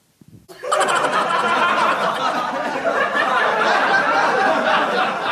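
A crowd of people laughing and chattering, starting suddenly about half a second in after near silence.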